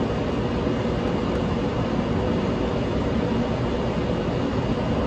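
Steady hiss of background noise with a faint high steady tone running through it and no distinct events.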